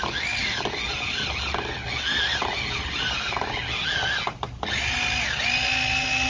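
Heavy-duty electric pencil sharpener grinding a pencil, its motor pitch wavering as the pencil is pushed in. The sound dips briefly a little under four and a half seconds in, then the motor runs at a steadier pitch near the end.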